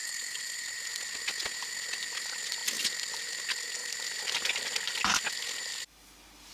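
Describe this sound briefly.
Plum jam at a rolling boil in a wide stainless-steel preserving pan: many small pops and spits over a steady hiss and a thin high whine.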